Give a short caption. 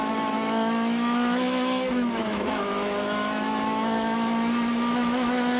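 Alfa Romeo race car engine heard on board at racing revs. Its pitch climbs through each gear and drops sharply at every upshift and under braking, over and over.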